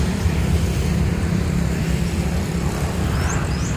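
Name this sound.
ambient noise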